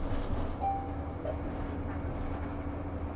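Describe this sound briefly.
Inside a moving city transit bus: the engine and drivetrain hum steadily over a low rumble, with occasional clicks and knocks.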